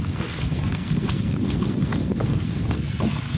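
Wind buffeting the phone's microphone, a loud low rumble, with light footsteps on a tarmac road walking downhill.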